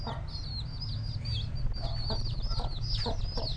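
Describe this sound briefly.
Chicks peeping nonstop in high, falling cheeps while the mother hen clucks to them.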